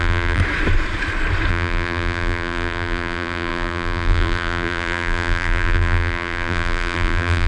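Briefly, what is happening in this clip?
Whitewater rapids rushing and splashing around a kayak running through them, with wind buffeting the microphone.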